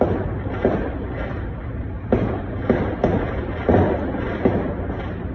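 Fireworks going off in the neighbourhood: about eight sharp, irregularly spaced bangs and pops, each with a short echo, over a steady background hiss.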